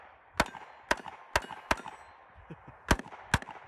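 Glock 19 Gen 4 9mm pistol firing six shots: four in quick succession about half a second apart, then a pause of a little over a second and two more shots close together.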